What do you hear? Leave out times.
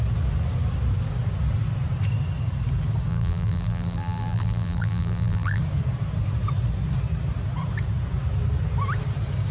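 Outdoor ambience: a steady low rumble and a steady high hiss.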